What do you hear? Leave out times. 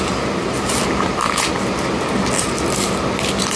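Small cardboard eyeshadow box being handled and torn open.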